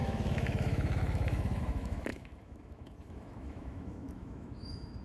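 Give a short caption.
A motor vehicle passes.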